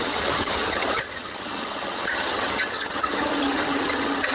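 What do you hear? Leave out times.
Metal parts of a G-Stove wood stove clinking, rattling and scraping as they are handled and fitted together: a run of irregular light metallic clicks.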